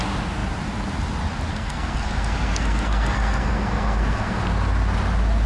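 Road traffic going by on a wide city street: a steady hum of cars, with a low rumble that grows louder in the second half.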